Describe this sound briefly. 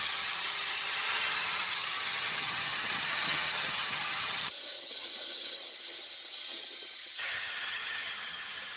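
Electric angle grinder grinding the edge of a steel blank: a steady whine over a hiss of sparks.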